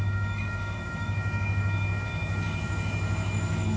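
Union Pacific diesel locomotives passing close by, their engines a deep steady rumble, while the grade-crossing bell rings steadily above it.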